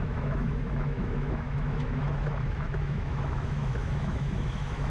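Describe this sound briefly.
Steady rush of wind and road noise from a camera moving along with a road-cycling peloton, with a constant low drone beneath it.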